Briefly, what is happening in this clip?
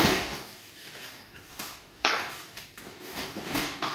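Stacked plastic takeaway containers being pulled apart and handled.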